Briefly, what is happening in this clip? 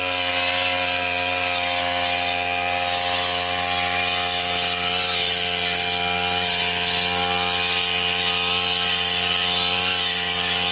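Backpack brush cutter engine running at a steady high speed while its cutting head mows through tall wet grass.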